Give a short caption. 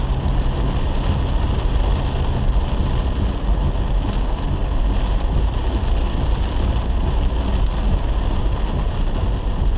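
Heavy rain falling on a car's roof and windscreen, heard from inside the cabin, over the steady low rumble of the engine and tyres on a wet road.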